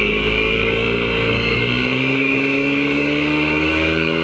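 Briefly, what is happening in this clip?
YCF 125cc four-stroke single-cylinder pit bike engine heard close up from an onboard camera, revving hard on a racing lap. The revs climb and drop sharply at each gear change.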